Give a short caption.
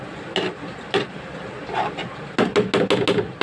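Kitchen utensils knocking sharply: a few spaced knocks.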